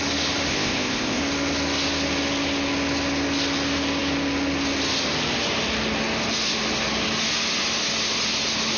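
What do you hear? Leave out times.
Ajax 4000 self-loading concrete mixer's diesel engine running.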